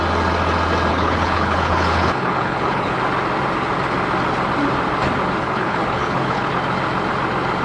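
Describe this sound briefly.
Fendt 824 Favorit tractor's diesel engine running as it pulls a three-axle trailer, its pitch stepping up and down.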